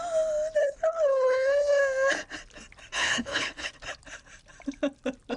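A woman's frightened whimpering: a short high whine, then a longer drawn-out wail of about a second, then a breathy gasp, with a few faint clicks near the end.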